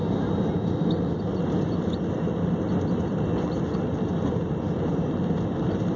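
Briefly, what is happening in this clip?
Steady jet-engine and airflow rumble heard inside an airliner's cabin from a window seat over the wing, as the plane moves along the ground before takeoff.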